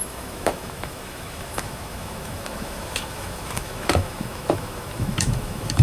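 Light scattered knocks, clicks and rustles of a cat moving about and stepping among soft toys and a box of litter pellets, with one heavier thump near the end.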